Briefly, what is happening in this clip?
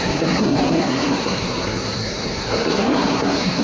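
Small waves lapping onto a pebble shore.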